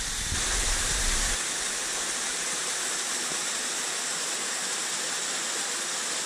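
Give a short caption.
Small forest waterfall and stream rushing over rocks: a steady, even hiss of falling water.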